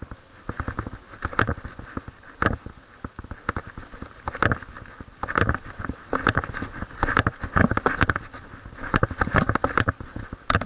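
Handling noise from a camera worn by a walker: a sharp knock about once a second in time with the steps, with crackling and rustling between. The knocks come closer together near the end.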